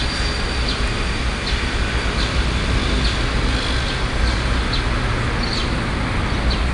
Sec., Zhongshan Rd., 宜蘭市南津里 - under the railroad tracks
under the railroad tracks, Traffic Sound, Birds, Trains traveling through
Sony PCM D50+ Soundman OKM II
Yilan City, Yilan County, Taiwan, 26 July 2014, ~11:00